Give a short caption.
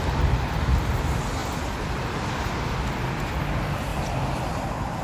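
Street traffic going by on a wet road.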